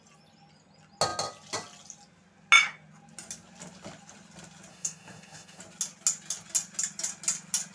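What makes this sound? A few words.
whisk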